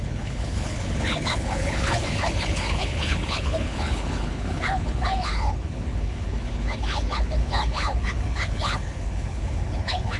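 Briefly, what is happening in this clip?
Steady rumble of road traffic with motorbikes and trucks passing, under indistinct talking nearby and a thin plastic bag rustling as greens are bagged.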